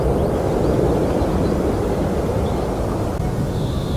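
Steady low rumble of a distant jet airliner, a Swiss Boeing 777, with faint bird chirps above it, the clearest one near the end.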